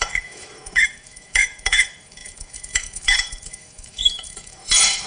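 Metal fork clinking and scraping against a ceramic bowl while stirring chopped herbs: a string of light clinks, roughly one a second, each ringing briefly, with the loudest clink near the end.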